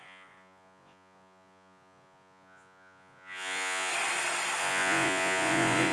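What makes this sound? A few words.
reciprocating saw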